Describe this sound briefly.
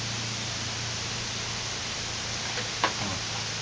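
Steady low hum with hiss, the background noise of a desk recording setup.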